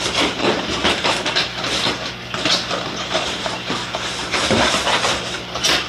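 Cardboard boxes being handled and shifted against each other: scraping, rustling and small knocks, with two louder knocks just before the end. A steady low hum runs underneath.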